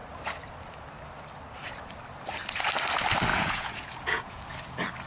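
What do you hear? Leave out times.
Water splashing and sloshing as Labrador retrievers wade and swim at the edge of a pond.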